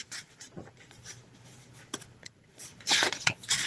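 A paperback picture book being handled: its pages and cover rustle in a couple of short bursts about three seconds in as it is closed and turned over, with faint small clicks before.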